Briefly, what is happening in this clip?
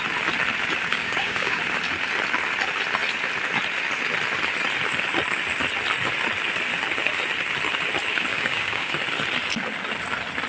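Heavy rain falling steadily: a dense, even hiss of drops on tiled roofs and wet pavement.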